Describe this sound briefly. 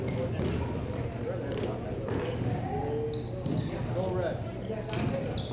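Hockey game play heard from behind the net: scattered knocks and clacks of sticks and puck, with faint calls from players and a steady low hum underneath.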